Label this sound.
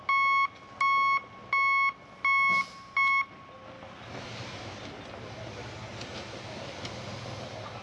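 backup alarm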